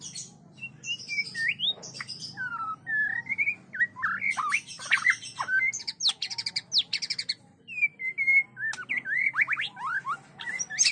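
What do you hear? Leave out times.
Young white-rumped shamas (murai batu) singing at each other from neighbouring cages.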